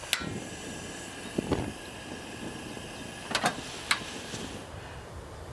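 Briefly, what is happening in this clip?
Small birds singing in short runs of repeated high chirps, among scattered clinks and knocks of metal camp cookware. There are liquid sounds of noodle soup in a steel pot on a portable gas stove.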